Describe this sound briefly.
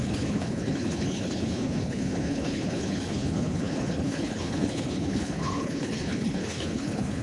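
Norfolk Southern mixed freight train's cars (covered hoppers, boxcars, tank cars) rolling past close by: a steady, unbroken noise of steel wheels on the rail.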